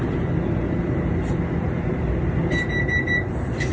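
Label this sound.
dog bark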